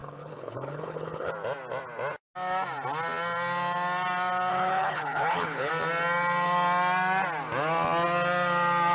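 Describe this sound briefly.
Petrol chainsaw cutting through the thick trunk of a fallen tree. Its pitch dips again and again as the chain loads up in the wood and climbs back as it frees, and it breaks off abruptly a couple of times.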